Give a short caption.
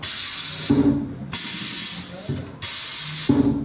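Fully automatic hot foil stamping machine printing on ribbon and cycling by itself: a quick run of repeated hisses.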